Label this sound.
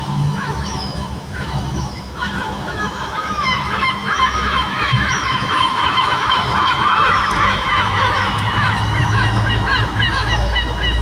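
gull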